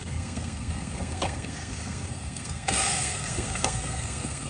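Propane camp burner running steadily under a steaming stockpot, a low rumble with a few faint clicks; the noise grows fuller and louder about three seconds in.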